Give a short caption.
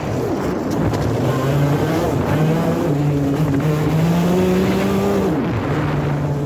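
IAME kart's single-cylinder two-stroke engine running hard on track, its pitch climbing on the straights and dropping back under braking several times, heard onboard over wind and tyre noise.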